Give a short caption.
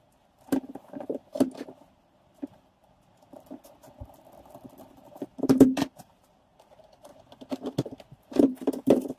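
A car stereo head unit being put back together by hand: its plastic and metal casing parts click, knock and rattle in short irregular bursts.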